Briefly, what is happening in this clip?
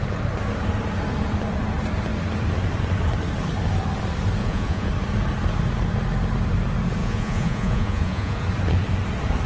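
Car engine running with a steady wash of tyre and water noise from a wet road, heard from inside the cabin.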